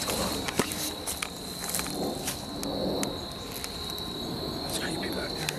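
Insects trilling in one steady high note, with scattered sharp clicks and soft rustling from footsteps and camera handling.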